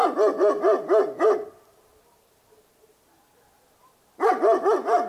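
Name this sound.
dog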